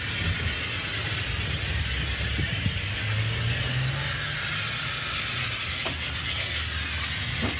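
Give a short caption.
Pressure washer foam lance spraying snow foam onto a car: a steady spray hiss, with a low hum that drifts in pitch underneath.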